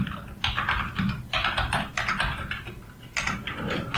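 Computer keyboard being typed on, faint, in quick runs of keystrokes separated by short pauses.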